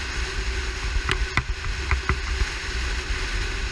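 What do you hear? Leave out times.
Wind buffeting a camera mounted on the hood of a moving car, with the car's steady road and engine noise underneath.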